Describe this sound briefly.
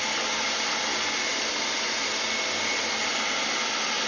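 Chuwi ILIFE V5S robot vacuum running steadily.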